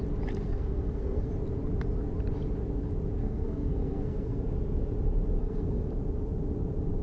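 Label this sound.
hum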